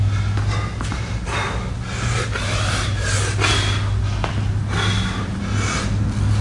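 A man breathing hard from the exertion of pistol squats mid-workout, sharp gasping breaths in and out about once a second, over a steady low hum.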